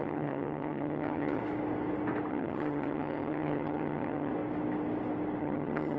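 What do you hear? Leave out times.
Cabin noise of a diesel railcar running along the line.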